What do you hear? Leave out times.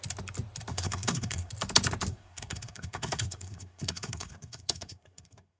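Rapid computer-keyboard typing clicks, irregular and fast, with short pauses between runs.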